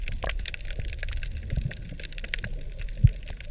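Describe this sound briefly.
Underwater ambience heard through the camera housing: a steady crackle of many tiny clicks.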